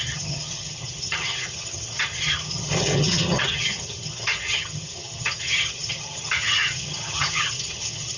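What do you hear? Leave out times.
Knife chopping vegetables on a wooden cutting board.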